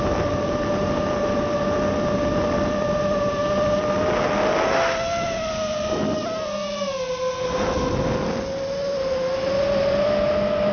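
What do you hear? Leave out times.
A Nazgul Evoque F5 five-inch freestyle FPV quadcopter's brushless motors and propellers whining steadily. The pitch wavers up and down with the throttle. The sound is picked up by the onboard camera, with rushes of wind noise swelling several times.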